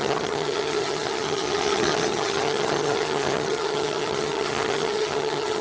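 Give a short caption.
Brushless motors and propellers of an FPV racing quadcopter, heard close up from a camera mounted on its frame: a steady buzzing whine whose pitch wavers slightly up and down as the throttle changes.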